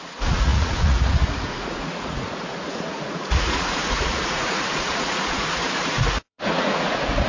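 Hell's Hollow Falls, a small waterfall, splashing steadily into a creek pool with an even rush of water. The sound jumps louder about half a second in and again about three and a half seconds in, and drops out briefly about six and a half seconds in.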